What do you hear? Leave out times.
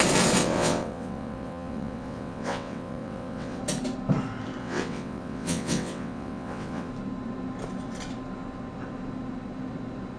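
Gasless flux-core MIG welder running .035 flux-core wire.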